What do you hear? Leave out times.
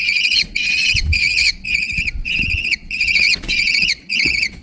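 Kestrel chicks about 17 days old screeching to beg for food as an adult kestrel lands in the nest box.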